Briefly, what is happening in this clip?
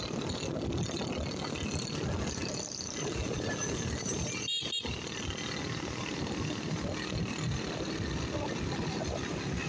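Motorcycle riding through town traffic: engine running with steady wind and road noise on the microphone.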